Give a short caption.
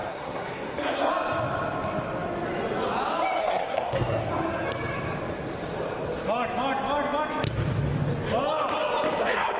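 Players shouting and calling across a large indoor football hall, with sharp thuds of the ball being kicked now and then.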